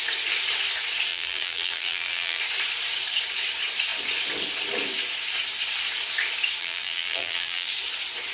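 Hot oil sizzling steadily as Jamaican fried dumplings and pieces of tuna fry, the dumplings in a frying pan and the fish in a pot.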